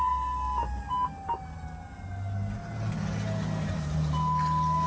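A fire truck's siren winding down in one long, slowly falling tone over a diesel engine that picks up about two seconds in. Three short steady beeping tones sound in the first second and a half, and a longer one near the end.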